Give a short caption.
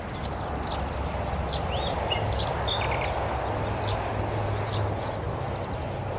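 Small songbirds giving short, high chirps and calls scattered throughout, over a steady low background rumble.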